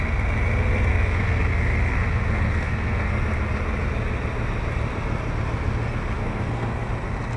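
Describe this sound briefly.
Electric motor and propeller of a radio-controlled airplane running steadily in flight, with rushing air.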